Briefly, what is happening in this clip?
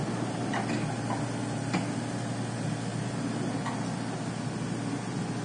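Komatsu PC78 hydraulic excavator's diesel engine running steadily under load as the boom, arm and bucket are worked.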